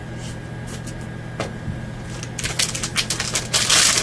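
Wrapper of a trading-card pack crinkling as it is torn open: a few light clicks at first, then dense crinkling from about two seconds in, loudest near the end.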